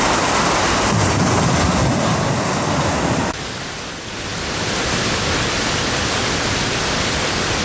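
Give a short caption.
Rushing sea surf and wind blowing across the microphone.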